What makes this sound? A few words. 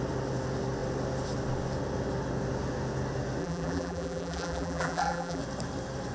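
food preparation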